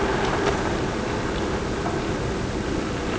Berlin: Vermessungspunkt Friedel- / Pflügerstraße - Klangvermessung Kreuzkölln ::: 25.04.2012 ::: 01:59
25 April 2012, ~02:00